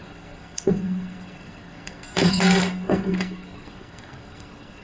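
Small metal tools and parts clinking on a workbench while a paintball marker's stock hinge assembly is worked on. There is a faint click about a second in, then a loud ringing metallic clink about two and a half seconds in, with a smaller clink just after.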